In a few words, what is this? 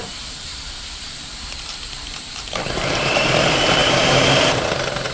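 hand mixer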